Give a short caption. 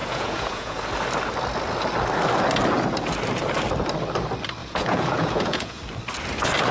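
Mountain bike ridden fast down a dirt trail and across a wooden-slat berm: tyre roar and frame and drivetrain rattle.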